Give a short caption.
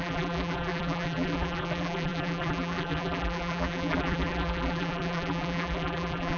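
Steady rush of falling water, an even hiss with no separate splashes or events.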